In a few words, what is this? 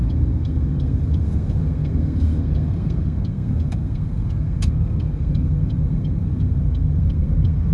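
car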